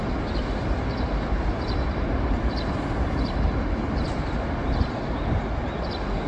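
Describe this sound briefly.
Steady city road traffic: buses, cars and trucks rumbling along a wide multi-lane road.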